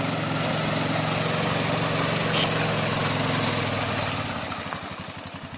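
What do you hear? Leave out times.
Honda Rincon ATV's single-cylinder engine pulling slowly through deep mud and water, with water sloshing around the tyres. The engine grows louder as the quad comes closer.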